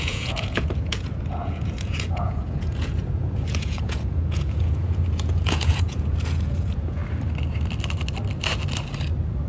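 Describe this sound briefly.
Dry, withered succulent leaves crackling, snapping and tearing as they are stripped off by hand, in many irregular small clicks and rustles over a low steady hum.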